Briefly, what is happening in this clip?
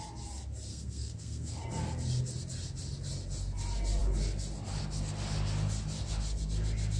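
A felt polishing pad rubbing by hand over a small brass vase coated in polishing paste: a soft, uneven rubbing with handling rumble.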